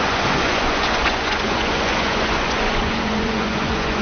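A steady rain-like hiss from a background sound bed. Faint held low tones come in about halfway through.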